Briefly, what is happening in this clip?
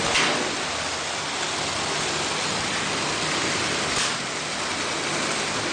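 Märklin model trains running on metal M-track: a steady rolling noise of wheels on the rails and the locomotives' motors.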